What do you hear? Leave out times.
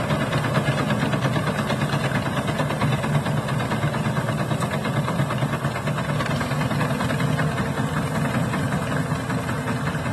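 Tractor diesel engine running steadily under load as it drives a tractor-mounted reaper cutting standing wheat.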